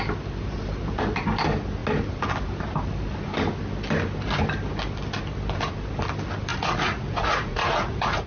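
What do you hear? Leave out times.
Breakfast cutlery at work: a table knife scraping spread across toast and spoons clicking against a small bowl and dish, as a string of short scrapes and taps.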